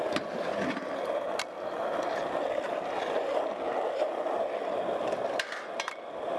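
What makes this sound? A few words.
scooter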